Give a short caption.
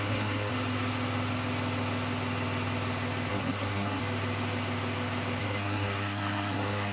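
Hoover Dynamic Next front-loading washing machine in its loud final spin: the drum turns at speed with a steady deep hum and a steady whine over it.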